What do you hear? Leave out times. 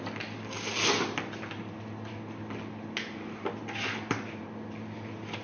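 Plastic tubs knocking and scraping against a plastic crate as thick paste is tipped out of them, a few separate clatters over a low steady hum.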